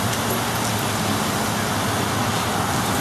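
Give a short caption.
Steady low rumble of outdoor background noise with a constant low hum, with no distinct events.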